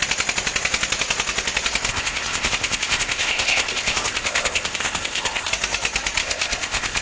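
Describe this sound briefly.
Single-cylinder air-cooled Eicher 241 tractor diesel engine held at full throttle under heavy pulling load, giving a fast, even exhaust beat with no let-up.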